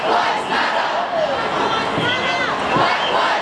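A large crowd of marching protesters, many voices calling out at once in a loud, steady din, with single voices rising above it a little after the middle and again near the end.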